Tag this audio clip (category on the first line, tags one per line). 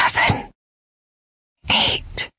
Speech > Solo speech
voice
english
female
whisper
number
counting
talk
speak
vocal